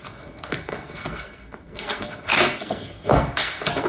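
Cardboard scraping and rubbing as a pull-tab is drawn out of a cardboard box, in a string of short scrapes and taps that are loudest in the second half.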